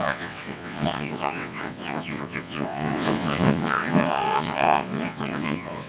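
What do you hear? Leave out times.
A flock of chickens clucking and calling, many short sharp calls overlapping all the way through.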